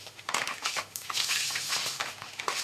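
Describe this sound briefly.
Scouring sponge scrubbing a metal chassis panel and plastic speaker-housing parts in a tub of soapy water: rapid scratchy rubbing with splashing and occasional knocks of the parts.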